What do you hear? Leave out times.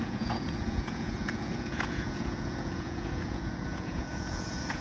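Fujikyu 1000 series electric train (former Keio 5000 series) rolling slowly into the platform and coming to a stop, its wheels rumbling on the rails with a few brief high squeals.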